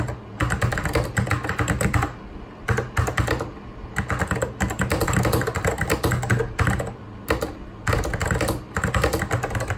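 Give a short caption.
Typing on a mechanical Apple keyboard.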